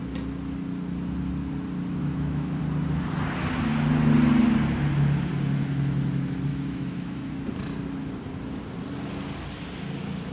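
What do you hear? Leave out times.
Small petrol engine of a walk-behind snowblower running steadily. Cars pass on the wet street several times, each a rising and falling hiss.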